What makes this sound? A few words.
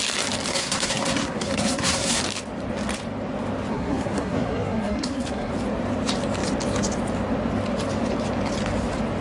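plastic wrap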